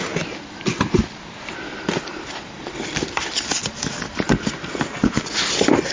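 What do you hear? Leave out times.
Fingers brushing and tapping along the spines of paperback manga volumes on a shelf: irregular soft rustles and small knocks.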